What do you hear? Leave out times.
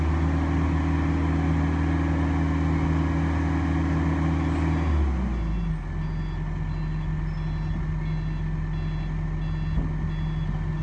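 Kobelco SK135SR excavator's diesel engine running at working revs while it digs and loads concrete rubble, with a few sharp knocks of broken concrete.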